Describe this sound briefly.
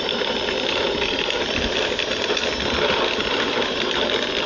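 1/6-scale Armortek Tiger I chassis driving over grass: its electric drive motors and gearboxes whine steadily over a continuous clatter of the metal track links. The tracks, shortened by a link a side and re-tensioned, run without slack.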